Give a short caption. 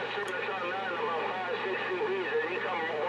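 Voices of other stations coming through a CB radio's speaker, thin and garbled.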